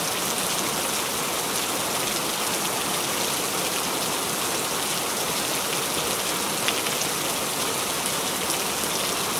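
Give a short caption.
Steady rain falling, an even hiss of many drops with small ticks scattered through it.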